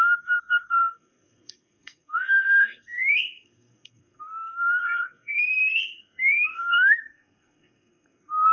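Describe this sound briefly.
Indian ringneck parakeets calling: a string of short, rising whistled notes, broken by a few harsh screeches.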